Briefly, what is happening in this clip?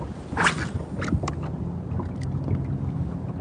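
A bass boat's electric trolling motor humming low, cutting in and out, while a fishing reel is worked with small scattered clicks.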